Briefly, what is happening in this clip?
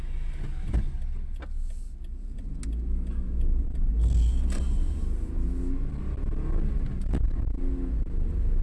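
Car engine and road rumble heard inside a moving car's cabin: a steady low rumble with an engine tone.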